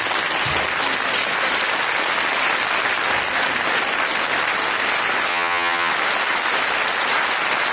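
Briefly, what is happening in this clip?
Studio audience applauding steadily without a break.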